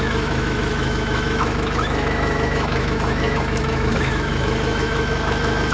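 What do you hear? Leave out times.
Yamaha 115 hp outboard motor idling steadily.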